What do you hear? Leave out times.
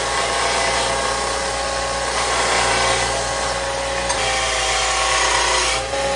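Belt grinder running, with metal plate pressed against the belt: a steady motor hum under a rough grinding hiss that comes and goes in passes as the plasma-cut edges are dressed.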